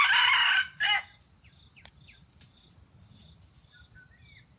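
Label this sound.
rooster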